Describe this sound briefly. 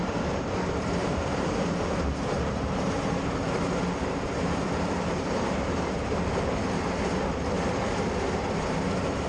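Ursus tractor's diesel engine running steadily as the tractor drives across a field, heard from inside the cab.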